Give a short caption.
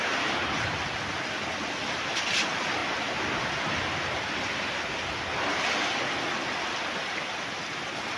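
Heavy rain pouring down in a windstorm: a steady rushing hiss that swells and eases a little with the gusts.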